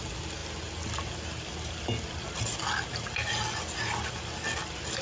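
Steel ladle stirring sambar in a clay pot, knocking against the pot a couple of times, over a steady hiss.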